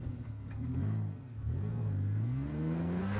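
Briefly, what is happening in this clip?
Engine of a 4x4 off-road vehicle revving up and down repeatedly on an obstacle run.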